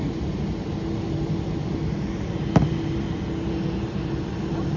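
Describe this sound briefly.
Cabin noise of a Boeing 747 taxiing, heard from a window seat: a steady low rumble with a steady hum.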